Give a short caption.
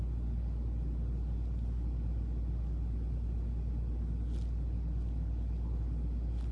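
A steady low hum with a few faint, light ticks scattered through it.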